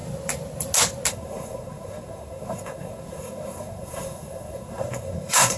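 Worn denim jeans being tugged up by hand, with faint cloth rustling and a few sharp clicks: two about half a second in and a louder one near the end.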